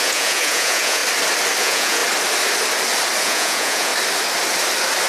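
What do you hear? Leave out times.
Lego trains running on plastic track: a steady rushing rattle of wheels with no distinct tones, swelling slightly a few times.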